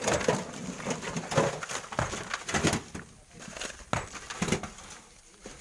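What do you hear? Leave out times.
Stones clattering and scraping in a steel wheelbarrow as it is handled and tipped on a wooden truck bed.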